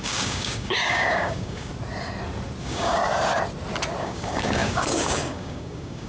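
A person's breathy snorts and sighs, three of them about two seconds apart: pretend snoring for a toy put down for a nap.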